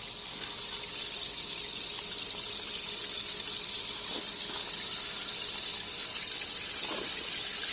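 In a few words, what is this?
waterfall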